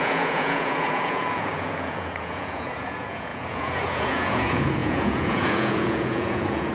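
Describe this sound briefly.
Monster truck's supercharged V8 engine revving up and down repeatedly as the truck drives and jumps on a dirt arena track, with an echoing stadium sound.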